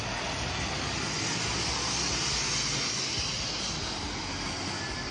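Scania garbage truck's diesel engine running steadily as it drives along a street, with tyre and traffic noise.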